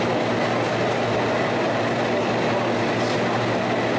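Model railway train running on a layout: a steady train running sound with a low hum underneath.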